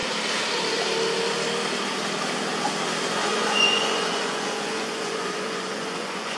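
Steady outdoor background noise, an even hiss with a faint low hum, and one short high-pitched chirp just before three and a half seconds in.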